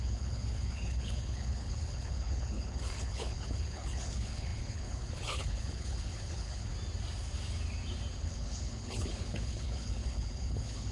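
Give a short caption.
Forest ambience: a steady high insect drone over a constant low rumble, with scattered short clicks and rustles scattered through it.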